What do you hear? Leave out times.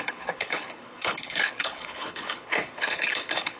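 Metal hand tools clinking and rattling as a pair of pliers is picked out of the tool clutter and fitted against a bolt on a steel drum-brake backing plate.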